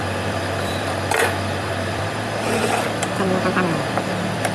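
A single sharp clack about one and a half seconds in as a metal speed square is set down on the wooden tabletop, then faint scratching of a ballpoint pen ruling a line along a steel rule, over a steady low hum.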